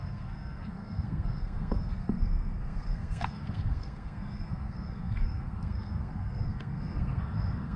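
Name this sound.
fish splash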